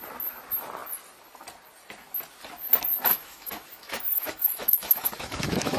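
Mountain bike tyres rolling over a wooden plank boardwalk, knocking in a quick, uneven clatter as the wheels cross the boards. Near the end a rising rush of wind on the helmet camera's microphone takes over as the bike picks up speed.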